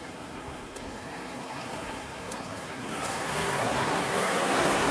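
A steady outdoor rushing noise that grows louder about three seconds in, with a few short, rising, high chirps of small birds in the first half.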